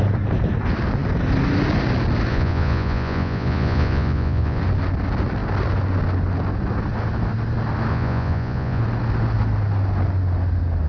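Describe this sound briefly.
Snowmobile engine running under throttle along a trail at a mostly steady pitch.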